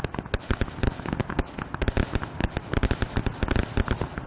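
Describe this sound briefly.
Fireworks grand finale heard from about a kilometre away: a dense, nonstop barrage of shell bursts, bangs and crackle.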